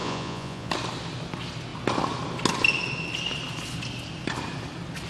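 Tennis ball struck by rackets and bouncing on an indoor hard court during a doubles serve and rally: sharp pops about every second, echoing in the hall. A brief high-pitched squeak comes about three seconds in.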